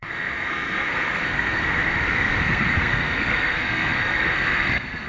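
Steady industrial plant noise on an open rooftop, a continuous rushing din with no distinct machine rhythm, that drops to a lower level about four and a half seconds in.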